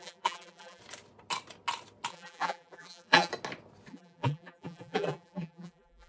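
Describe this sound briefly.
Kitchen countertop handling.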